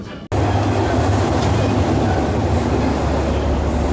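Steady rumble of a moving train, heard from inside the carriage, starting abruptly about half a second in.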